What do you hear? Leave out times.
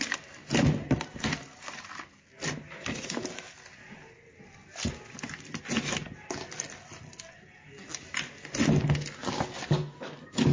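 Hand kneading and folding a large batch of white slime mixed with foam beads, giving irregular crackling, squelching and sharp clicking sounds as the beads crunch and the slime pops.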